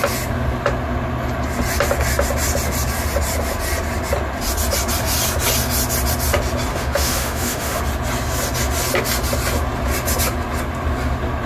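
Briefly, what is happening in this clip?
A cloth rubbing oil into a bare wooden frame, a continuous scrubbing swish with a few light knocks as the wood is handled.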